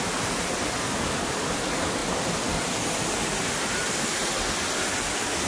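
Waterfall pouring close by: a loud, steady, even rush of falling water.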